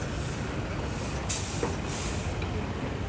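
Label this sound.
steam whistle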